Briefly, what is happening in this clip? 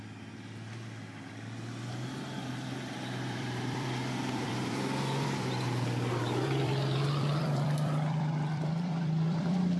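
Off-road 4x4 SUV engine pulling under load up a rocky track.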